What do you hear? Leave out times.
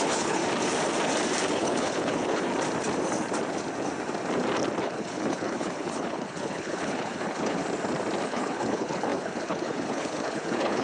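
Electric tram running along its track, heard from inside the car: a steady rumble of wheels on rails with occasional clicks.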